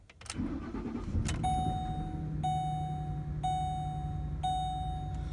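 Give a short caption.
Ford Expedition cold start: keys rattle and click at the ignition.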